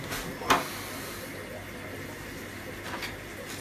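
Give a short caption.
Low, steady hum of aquarium filter equipment, broken by scattered faint knocks and clatters of things being moved about during a search for a missing siphon head.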